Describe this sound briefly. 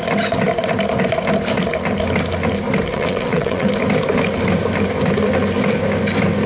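Single-serve coffee brewer running as it brews a cup of hot cocoa: a steady mechanical buzzing rattle.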